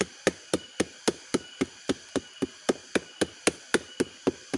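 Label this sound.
mallet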